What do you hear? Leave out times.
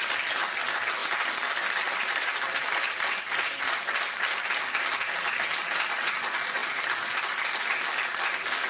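Audience applauding, a dense, steady clapping that carries on without a break.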